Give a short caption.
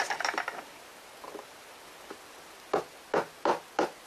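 Inking and stamping with a rubber cling stamp.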